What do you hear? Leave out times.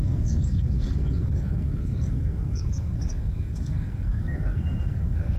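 Outdoor riverside ambience: a steady low rumble.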